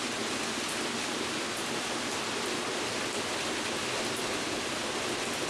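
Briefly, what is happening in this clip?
Steady rain falling, an even hiss with a few sharp drip ticks scattered through it.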